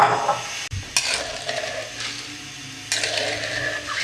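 A steel ladle stirring wet, still-undissolved granulated sugar in a metal karahi, scraping gritty against the pan in two bouts after a clatter at the start. The sugar and water are just beginning to melt into syrup over a low flame.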